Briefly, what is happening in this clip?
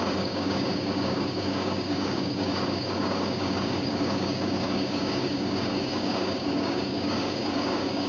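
Automatic tea-roller milling machine running: a steady motor hum and high whine under a rapid metallic chatter.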